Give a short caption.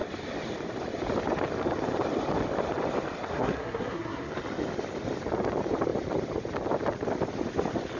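Heavy hurricane surf breaking and washing up a sandy beach: a continuous rush of water that swells and eases with each wave.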